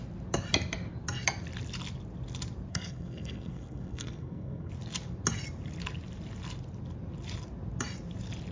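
Cooked ramen noodles lifted on a fork and dropped back into a bowl of water: faint, irregular drips and small splashes.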